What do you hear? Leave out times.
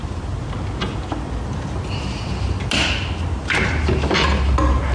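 Sharp plastic clicks and snaps of a Ford Transit Connect's engine computer (PCM) wiring connector and its latch being worked loose by hand, a stubborn plug that needs teasing out.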